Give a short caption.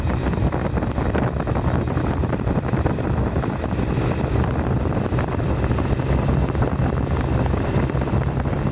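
Triumph Tiger 1050's inline three-cylinder engine running under way, with wind rushing over the handlebar-mounted microphone.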